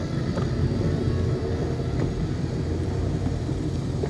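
Boat motor running with a steady low rumble.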